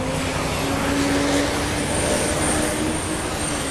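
Street traffic noise with a vehicle engine's steady hum that dips in pitch near the end, and a faint high whine from about halfway in.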